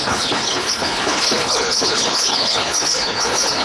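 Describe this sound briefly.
Many small birds chirping continuously in a dense chorus, with short clicks mixed in.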